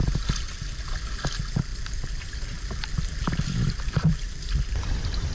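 Wooden paddle strokes in the water beside a dugout canoe, with scattered knocks and splashes and one louder knock about three and a half seconds in.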